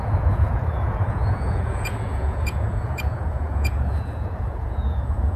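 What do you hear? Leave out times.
Low, steady drone of a distant Waco biplane's engine, slowly fading as the plane flies away.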